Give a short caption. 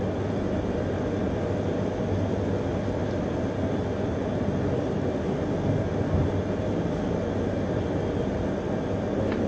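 Shinkansen train running, heard from inside a passenger car: a steady rumble of wheels on rail.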